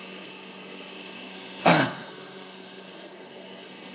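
A man clears his throat once, a short, loud burst about halfway through, over a steady low hum and faint hiss.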